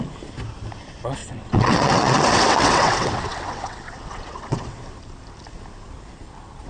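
Large alligator gar thrashing at the surface beside the boat: one loud splash starts about one and a half seconds in, lasts about a second and a half and fades out.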